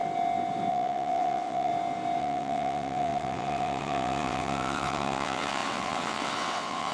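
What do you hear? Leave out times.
Japanese level-crossing warning bell ringing steadily while Kintetsu electric trains pass.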